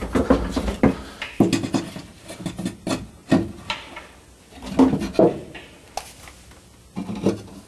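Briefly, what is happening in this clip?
Scattered knocks and scrapes of a pine backrest frame being handled and pushed into place against the wooden sauna wall and floor.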